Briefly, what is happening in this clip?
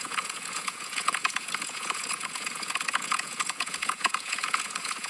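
Wood fire crackling on a fireplace grate: a steady stream of small pops and snaps, thin and bright, with little low rumble.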